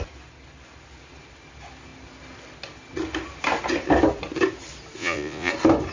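A spoon scraping and knocking inside a mortar as pounded oyster nut paste is scooped out, a run of irregular scrapes starting about two and a half seconds in.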